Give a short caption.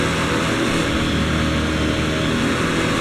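Canister vacuum cleaner running steadily while its floor head is pushed back and forth over carpet.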